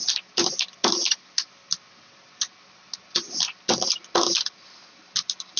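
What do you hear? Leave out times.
Clusters of short taps and clicks, in bursts separated by brief pauses, as magenta acrylic paint is dabbed onto a gel printing plate in square patches.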